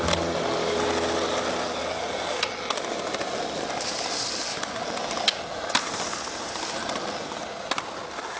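Skateboard wheels rolling over rough pavement with a steady grinding hiss. Sharp wooden clacks come every few seconds, including a tail pop and landing about five and a half seconds in.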